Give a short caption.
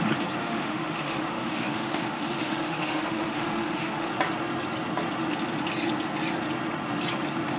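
Garlic, ginger and onion sizzling in oil in a steel wok over a gas burner, a steady hiss throughout. A metal spatula clinks and scrapes against the wok now and then.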